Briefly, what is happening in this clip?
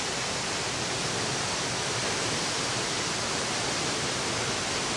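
Steady rush of falling water from a waterfall, an even hiss that slowly grows louder.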